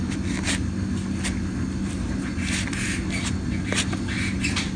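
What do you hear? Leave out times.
Scattered light clicks and soft crinkles of a clear plastic deli cup being handled, over a steady low hum.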